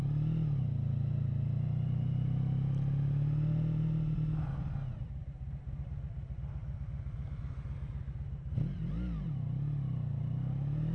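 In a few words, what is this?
motorcycle engine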